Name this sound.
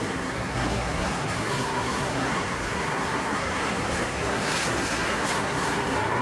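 freight train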